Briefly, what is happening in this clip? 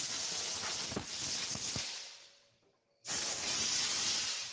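Compressed-air blow gun hissing as it blasts metal chips off the vise and workpiece.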